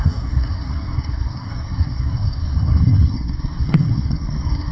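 Wind buffeting the microphone in a low, steady rumble, with one sharp slap of a volleyball being struck by hand about four seconds in.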